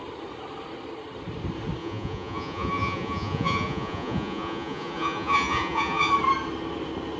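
Class 150 Sprinter diesel multiple unit 150241 rolling slowly into the platform, its brakes squealing in short bursts from about two and a half seconds in, loudest near the end as it slows to a stop.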